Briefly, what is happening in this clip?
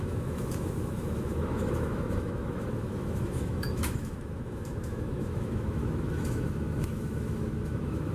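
Mercedes-Benz Conecto G articulated city bus under way, heard from inside the cabin.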